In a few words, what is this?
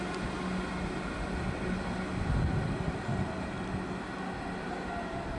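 electric train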